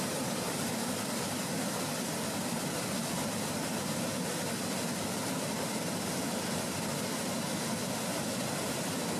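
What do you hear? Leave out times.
A 6 m waterfall pouring over rock into its plunge pool: a loud, steady rush of falling water.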